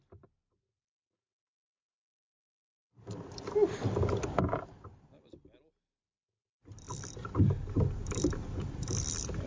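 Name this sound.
kayak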